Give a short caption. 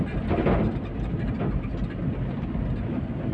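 Road noise heard inside a moving car's cabin: a steady low rumble of tyres and engine, with a few short knocks and jolts scattered through it.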